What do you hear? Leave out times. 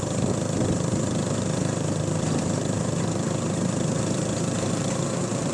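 Small motorcycle engine running steadily while riding along.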